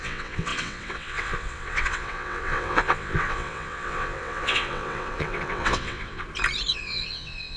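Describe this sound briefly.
Skateboard wheels rolling over rough concrete, with sharp clacks from tail pops and board landings scattered throughout.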